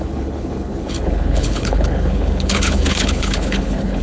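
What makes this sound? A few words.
car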